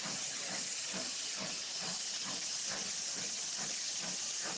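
Strasburg Rail Road No. 90, a 2-10-0 steam locomotive, pulling a freight train: a steady hiss of steam with exhaust chuffs coming about two to three times a second, slowly getting louder.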